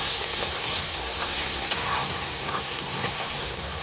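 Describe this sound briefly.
Minced garlic sizzling in hot oil in a granite-coated wok.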